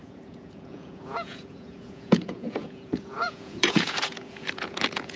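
Geese honking, two faint calls about a second and a half and three seconds in, over a steady low hum. From about two seconds in there are sharp knocks and bursts of noise, loudest about three and a half seconds in.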